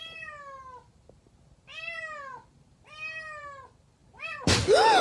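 A cat meowing: three drawn-out calls, each falling in pitch, then a short fourth one. Near the end comes a much louder, rough cry that rises and falls in pitch and cuts off abruptly.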